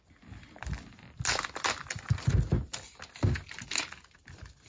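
Packaging wrap around an Echo Show 5 being peeled open and handled: irregular crinkling and tearing with a few soft thumps, the loudest thump about three and a half seconds in.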